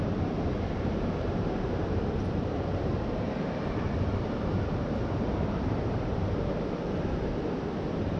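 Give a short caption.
Steady, dense background noise of a large shopping-mall atrium: the echoing wash of a distant crowd and building noise.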